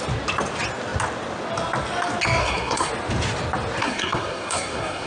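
Table tennis ball clicking off the table and rackets, a sharp tick roughly every half second.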